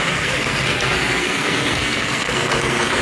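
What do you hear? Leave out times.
Model freight train running on the layout track: a steady motor hum and wheel rumble with light clicking over the rail joints.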